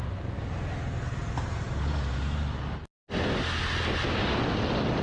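Road noise of a moving car heard from inside the cab: a steady low engine and tyre rumble with a hiss of traffic and air over it. The sound drops out completely for a moment about three seconds in, then comes back with more hiss.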